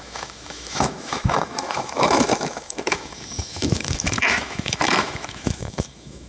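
Plastic clicking and scraping as the snap-on cap of a clear plastic toy tube is pried off by hand: scattered sharp clicks, with a loud one about a second in.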